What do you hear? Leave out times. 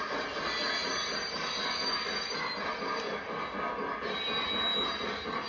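Lionel O-gauge Union Pacific passenger cars rolling along the track in a steady rumble of wheels on rail, with a faint high wheel squeal in two stretches.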